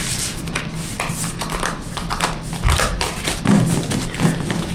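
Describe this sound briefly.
A deck of paper playing cards being gathered off a tabletop and shuffled by hand: an irregular run of soft card flicks and slides.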